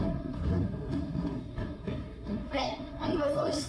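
Soft, irregular thumps of a gymnast's feet on the floor mats as she attempts a switch leap, then a girl's high voice in the last second or so.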